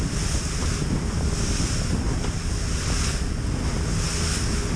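Wind buffeting the microphone aboard a boat running at speed under outboard power, with water rushing past the hull; steady throughout.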